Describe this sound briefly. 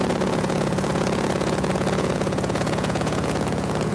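Floatplane's propeller engine running steadily at flight power, heard from inside the cabin while it climbs away from the lake.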